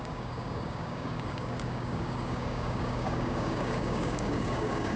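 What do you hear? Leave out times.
Diesel multiple-unit trains moving through a station.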